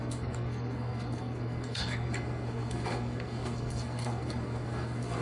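A dog climbing onto a person's lap, with faint scuffles and clicks and one sharp click about one and a half seconds in, over a steady low hum.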